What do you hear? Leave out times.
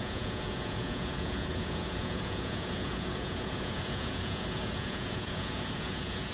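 Waterfall and whitewater of a mountain creek rushing steadily, loud throughout. Its tone shifts abruptly a few times.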